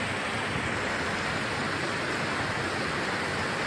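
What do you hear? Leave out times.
Shallow stream rushing and splashing over boulders: a steady, even rush of water.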